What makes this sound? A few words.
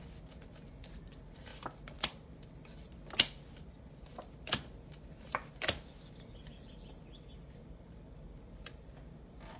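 playing cards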